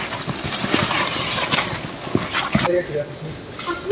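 Footsteps crunching through dry leaf litter and twigs on a forest path: faint, irregular crackles and snaps.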